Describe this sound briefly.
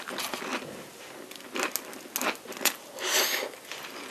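Close-miked crunching and chewing of a chocolate-coated palmier carré, a flaky French puff pastry, taken with whipped cream: many crisp, crackly bites and chews one after another.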